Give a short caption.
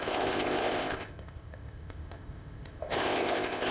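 Domestic sewing machine stitching a zigzag seam, attaching elastic to fabric.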